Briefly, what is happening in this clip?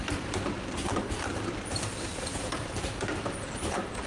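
Automatic round-bottle labeling machine running, with the steady hum of its conveyor and applicator drive and frequent irregular clicks and clacks as bottles pass through and labels are applied.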